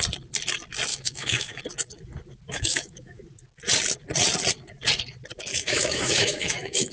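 Clear plastic wrapping crinkling and tearing as it is pulled off a cardboard product box, in irregular rustling bursts, busiest in the second half.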